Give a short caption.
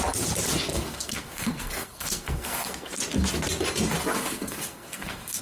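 A cat chasing and pouncing on a live mouse across a wooden floor and tatami: bouts of scrabbling paws, knocks and thuds, with animal sounds mixed in, in three bursts separated by short lulls.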